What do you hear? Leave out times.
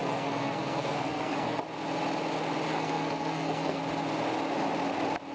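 Dürkopp Adler BEL-ROB industrial sewing machine running steadily on tarpaulin, a loud constant mechanical hum with a few brief dips.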